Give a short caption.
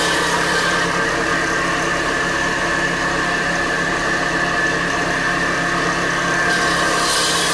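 Brick-cutting machine's belt-driven circular saw blade running steadily with a constant whine while it slices clay bricks into thin cladding strips.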